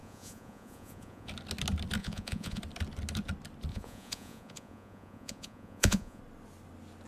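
Typing on a computer keyboard: a quick run of keystrokes begins about a second in and lasts about two seconds. A few scattered single clicks follow, one of them louder, about five and a half seconds in.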